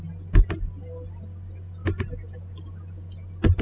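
Computer mouse button clicking: three pairs of sharp clicks about a second and a half apart, over a steady low hum.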